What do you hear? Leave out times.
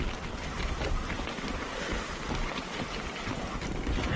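Mountain bike rattling down a steep, rooty dirt trail: a constant rumble of tyres and frame with many sharp clicks and knocks from roots and the bike's parts.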